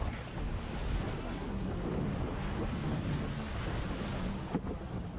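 Wind buffeting a head-mounted action camera's microphone over the rush of water as a wakeboard is ridden at speed, with a few sharp knocks from about four and a half seconds in.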